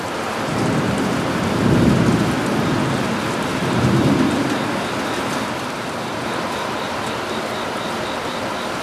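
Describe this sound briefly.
Thunder rumbling.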